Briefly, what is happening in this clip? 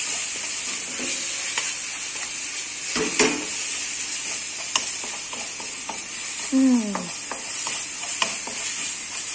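Spice paste sizzling in hot oil in a nonstick wok, stirred and scraped with a wooden spatula, with a couple of sharp knocks along the way.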